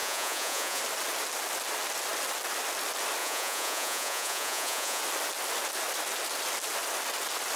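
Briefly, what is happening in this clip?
Heavy rain falling steadily: a dense, even hiss of raindrops that never lets up.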